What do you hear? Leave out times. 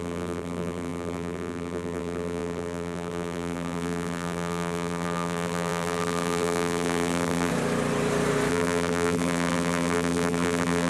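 Husqvarna two-stage snowblower's single-cylinder engine running steadily while clearing snow.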